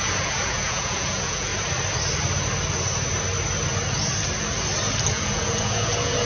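Steady, high-pitched drone of insects in the trees, one unbroken tone, over a faint low rumble.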